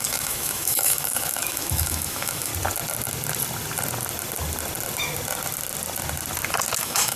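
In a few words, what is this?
fork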